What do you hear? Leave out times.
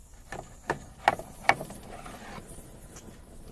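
A punctured aerosol can venting burning propellant.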